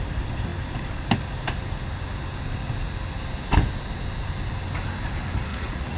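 Steady low rumble of outdoor street noise, with a few sharp clicks and one louder knock about three and a half seconds in.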